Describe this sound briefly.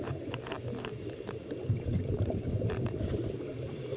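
Scuba regulator breathing recorded underwater: surges of gurgling exhaled bubbles.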